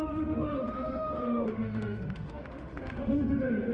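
Drawn-out wordless vocal calls: one held for over a second that then slides down in pitch, followed by shorter voice sounds.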